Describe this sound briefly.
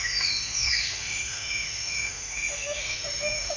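Jungle ambience: insects trill steadily and high.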